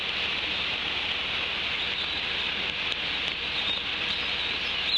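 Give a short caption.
Steady rain hiss on a bald eagle nest-cam microphone.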